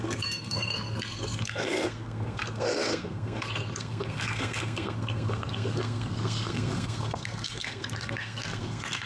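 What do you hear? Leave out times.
Prawn shells cracking and crackling as they are pulled apart and peeled by hand in plastic gloves. The clicks and crunches come in a rapid, irregular run.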